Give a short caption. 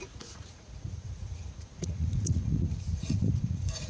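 Hand auger boring into a hewn timber beam.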